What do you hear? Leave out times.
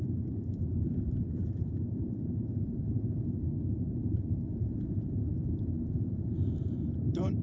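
Steady low rumble of road and engine noise heard from inside a car's cabin while it cruises on a paved road.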